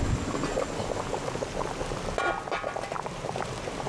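Thick vegetable soup boiling hard in a stainless steel pot over a campfire: continuous irregular bubbling and popping of the thickened broth. A single short clink sounds about two and a half seconds in.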